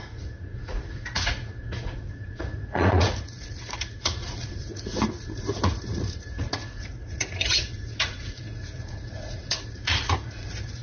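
Metal kitchenware clinking and knocking: a spoon and small stainless containers set down and handled on a glass-top stove, a scatter of separate knocks with the loudest about three seconds in.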